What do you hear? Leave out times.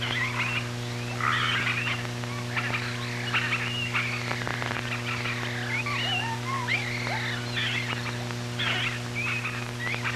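Jungle ambience: many short chirping animal calls, frog-like, repeating throughout over a steady low electrical hum.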